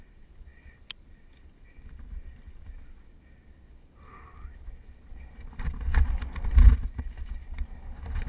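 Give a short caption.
Mountain bike ride heard from a bike-mounted action camera: wind buffeting the microphone over tyre rumble on a dirt trail, with short rattles and clicks from the bike over bumps.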